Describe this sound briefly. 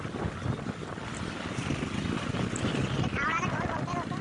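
Wind buffeting the microphone on a moving motorcycle, over engine and road noise.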